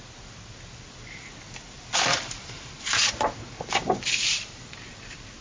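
Sheets of paper and card being handled on a craft table: a handful of short rustles and light taps, clustered about one and a half to four and a half seconds in.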